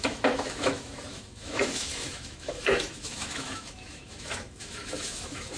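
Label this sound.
handling objects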